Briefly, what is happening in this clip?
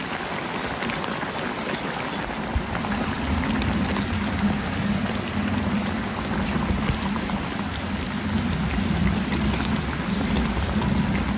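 Beef stew sizzling and bubbling in a pan over the fire, with fine crackling throughout.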